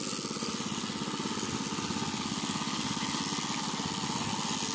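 Small portable generator's engine running steadily with an even, rapid beat.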